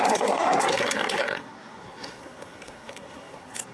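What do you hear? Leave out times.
Plastic toy garbage truck rolling over rough pavement.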